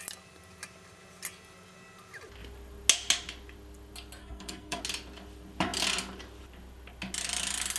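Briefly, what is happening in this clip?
Bike parts and hand tools being worked in a bike build.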